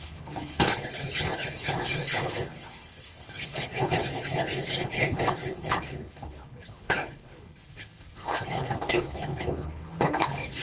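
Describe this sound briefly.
Shredded cabbage, carrot and capsicum sizzling in a hot wok while a steel ladle stirs and tosses them, the ladle scraping and clanking against the wok at an irregular pace.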